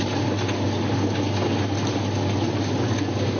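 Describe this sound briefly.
Electric rotary chicken plucker running: a steady motor hum with the drum spinning and rattling as a chicken tumbles against the rubber plucking fingers.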